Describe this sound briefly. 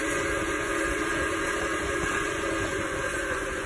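Steam whistle of Nickel Plate Road 765, a 2-8-4 Berkshire steam locomotive, sounding several notes at once in long, loud blasts.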